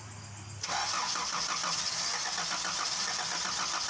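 A Honda Grand Civic's carbureted engine being cranked by its starter for a trial start after its cracked carburetor mounting ear was clamped. The cranking starts suddenly about half a second in with a fast, even pulsing, after a low steady hum.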